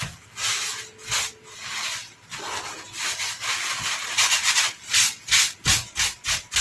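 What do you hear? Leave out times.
Paper tissue rubbing back and forth over an MDF board, wiping excess glue off a glued join.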